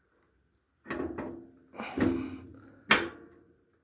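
Steel hitch parts of a bicycle trailer clunking and rattling together as the hitch bracket is seated over its pin and the locking pin goes in: two rattling clunks about one and two seconds in, then a sharp knock about three seconds in.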